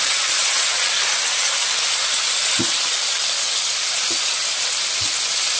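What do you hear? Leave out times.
Wet chopped sabung leaves hitting hot oil in a wok.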